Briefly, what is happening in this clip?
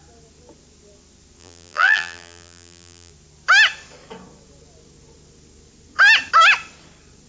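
Caged myna bird calling.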